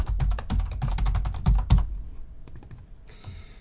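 Typing on a computer keyboard: a quick run of keystrokes for about two seconds, then a few scattered keystrokes.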